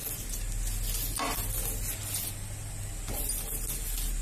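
Light sizzling of oil on a hot non-stick tawa as a metal spoon spreads oil over the top of a stuffed paratha, with a few short clicks of the spoon against it.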